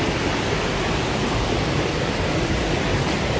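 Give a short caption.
Steady rush of a rocky stream cascading down a series of small falls over stone steps.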